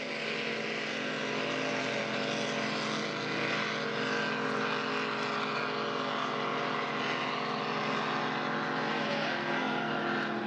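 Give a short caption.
Race boats' engines opening up at full throttle.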